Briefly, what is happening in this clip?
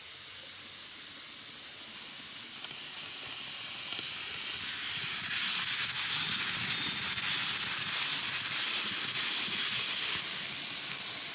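KATO N-gauge 185 series model train running on its track: a steady hissing whir of the motor and wheels on the rails.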